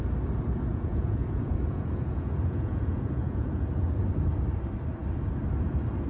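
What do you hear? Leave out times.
Steady low rumble of road and engine noise inside a car driving on a highway.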